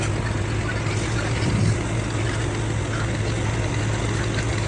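Boat engine running with a steady low hum, over a wash of wind and water noise.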